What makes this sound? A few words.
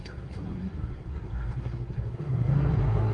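vehicle engine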